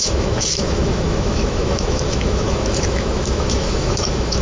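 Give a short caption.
A person chewing a mouthful of noodles close to the microphone, with small wet mouth clicks throughout.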